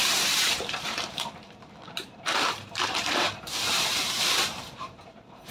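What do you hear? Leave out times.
Thin plastic shopping bags and food packets rustling and crinkling as they are handled, in irregular bursts.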